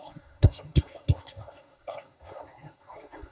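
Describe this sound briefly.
Stylus pen knocking against a tablet screen during handwriting.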